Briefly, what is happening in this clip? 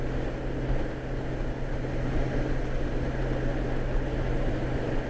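Honda GL1800 Gold Wing's flat-six engine running at a steady cruise, an even engine hum with constant pitch under rumbling wind on the microphone.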